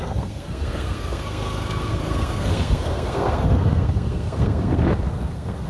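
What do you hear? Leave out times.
Road traffic going by on an expressway, several vehicles passing in swells of noise.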